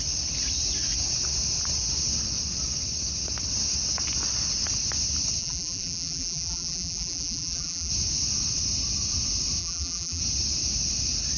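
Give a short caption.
A dense chorus of summer insects shrilling steadily high-pitched and unbroken.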